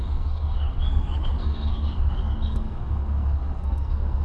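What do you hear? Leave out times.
Songbirds chirping and singing in short phrases over a steady low rumble.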